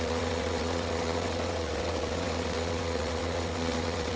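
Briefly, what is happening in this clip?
Cessna 152's four-cylinder Lycoming engine and propeller running steadily in flight, heard from the cockpit as a constant drone with no change in pitch.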